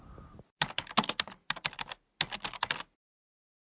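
Rapid, sharp clattering clicks in three quick bursts, loud, stopping abruptly.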